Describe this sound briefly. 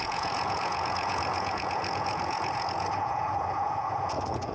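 Street traffic heard from a moving bicycle: engines of nearby jeepneys, motorcycles and trucks over a steady rush of road and wind noise.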